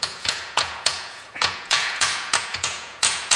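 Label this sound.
hammer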